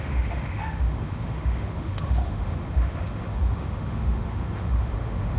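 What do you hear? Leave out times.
Outdoor ambience.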